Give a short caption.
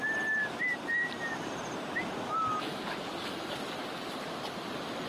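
Steady rushing of water in a shallow, muddy stream.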